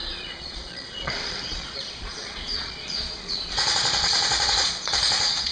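Airsoft gun firing on full auto: a rapid, even rattle that starts about two-thirds of the way in, stops briefly and resumes near the end. Before it there is only quiet woodland background.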